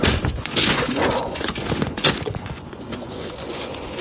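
Footsteps crunching and scraping over rocks and gravel, with a handful of irregular sharp knocks, the loudest a little over two seconds in.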